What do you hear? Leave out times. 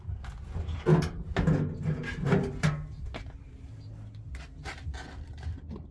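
Knocks, clanks and rattles from a front-loading washing machine's sheet-metal front panel and cabinet being handled during a door-gasket replacement.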